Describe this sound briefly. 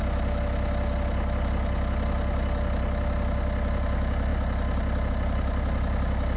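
Scania 124L 440 truck's straight-six diesel engine idling steadily.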